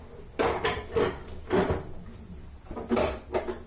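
A low thump, then a string of separate clacks and clinks: tools and the hard parts and cover of a moving-head stage light being handled as it is put back together.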